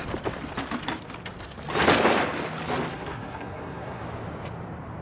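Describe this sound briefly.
Scrap metal clicking and clattering in quick irregular knocks.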